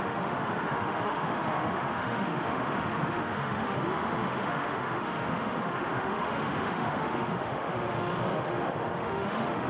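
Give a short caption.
Steady airport noise dominated by jet engines running at taxi power across the airfield. The sound is an even noise that holds the same level throughout, with no sharp events.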